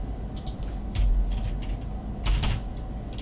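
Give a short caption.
Irregular clicks and taps of a computer keyboard and mouse, faint.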